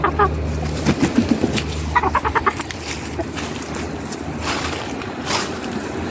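Chickens clucking: a quick run of short notes at the start and another about two seconds in, with lower clucks between them. A few brief rustles follow later.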